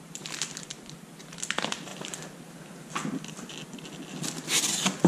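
Packing materials rustling and crinkling as a cardboard box is unpacked by hand: foam sheet, paper and plastic shifting in irregular bursts, quiet at first and getting busier and louder near the end.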